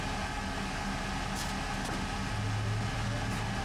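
Limousine running with a steady low engine hum, one sharp click about two seconds in.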